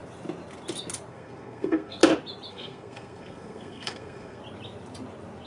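Scissors snipping through a piece of red reflective tape, with a few sharp clicks and light handling noises on a tabletop; the loudest click comes a little over one and a half seconds in.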